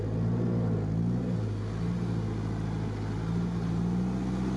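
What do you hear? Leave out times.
Off-road vehicle engine running under load in low gear, its revs rising and falling again and again while it tows another vehicle through mud.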